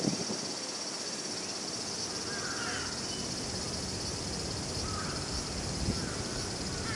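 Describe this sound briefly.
A steady high drone of summer insects.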